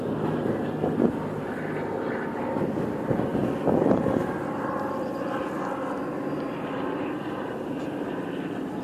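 A formation of DC-3 transport planes flying over, the steady drone of their radial piston engines.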